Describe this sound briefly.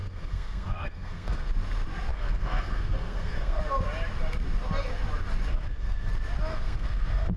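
Typhoon wind rumbling steadily.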